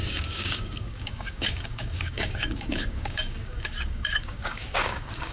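Cooking utensils clinking and knocking against dishes and pans in an irregular series of sharp clinks, over a low steady rumble.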